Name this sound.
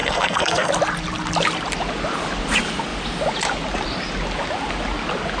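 water splashing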